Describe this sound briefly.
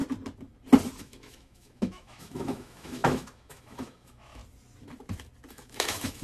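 Cardboard trading-card boxes being handled on a table.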